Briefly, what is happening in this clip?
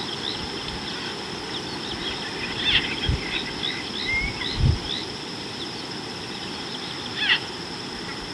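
Wild birds chirping and calling in many short notes over a steady high-pitched insect drone, with a few brief low thumps.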